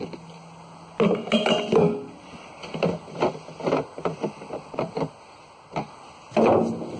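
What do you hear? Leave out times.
Clunks and clicks from handling a fuel jug.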